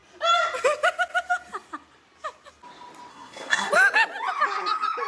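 People laughing and squealing in short, high-pitched bursts, twice. A steady beep-like tone starts about three seconds in and lasts more than a second under the second round of laughter.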